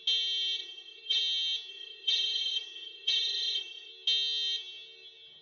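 Car alarm going off: six loud pulses about a second apart, over a steady lower tone that cuts off near the end.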